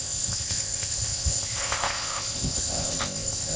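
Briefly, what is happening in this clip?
A steady, high-pitched chorus of insects drones without a break.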